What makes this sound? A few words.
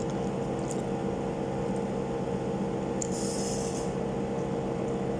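eating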